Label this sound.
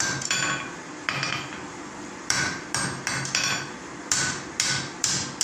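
hammer on anvil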